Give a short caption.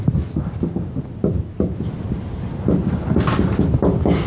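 Marker writing on a whiteboard: a rapid run of short strokes and taps as words are written out.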